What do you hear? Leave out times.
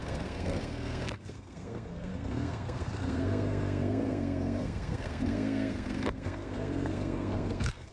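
Husqvarna TX 300 two-stroke enduro motorcycle engine revving under hard riding, its pitch rising and falling with the throttle, with a few short drops off the throttle.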